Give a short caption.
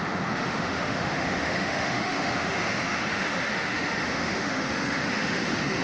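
Sea Harrier jet hovering on its Rolls-Royce Pegasus vectored-thrust turbofan, a loud, steady jet noise with a high whine over a low rumble.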